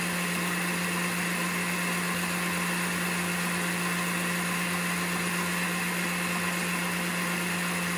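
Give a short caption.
Countertop blender motor running steadily at one speed with a constant hum, emulsifying Caesar dressing while olive oil is drizzled in through the lid in a thin stream.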